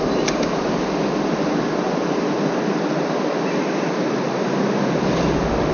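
Steady rushing noise of flowing stream water, with a single sharp click about half a second in.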